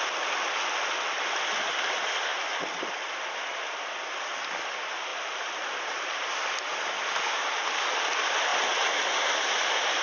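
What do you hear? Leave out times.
Sea surf breaking and washing over shore rocks: a continuous rushing wash that slowly swells and eases.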